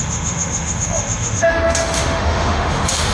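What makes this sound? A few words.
cricket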